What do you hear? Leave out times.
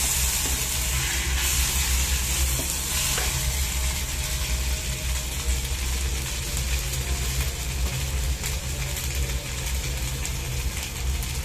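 Fried rice sizzling steadily in a small electric frying pan, with a plastic spatula stirring and scraping the rice now and then, over a steady low hum.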